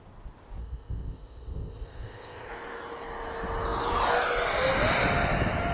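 Twin 64 mm electric ducted fans of a FlyFans MiG-25 RC jet whining, growing louder from about one and a half seconds in as the jet comes closer; the whine steps up in pitch about four and a half seconds in and eases down slightly near the end. Wind rumbles on the microphone underneath.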